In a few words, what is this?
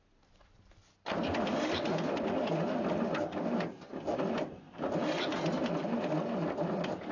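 tractor engine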